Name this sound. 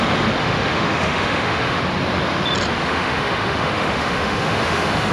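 bus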